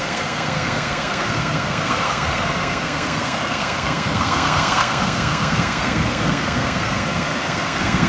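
Large diesel coach engine running as the coach pulls slowly through an intersection and turns, over steady street traffic noise; the sound swells a little about four and a half seconds in.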